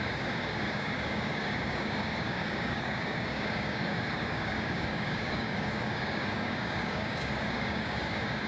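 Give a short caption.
Steady mechanical hum and rushing noise, even in level, with a low hum and fainter higher whines running under it.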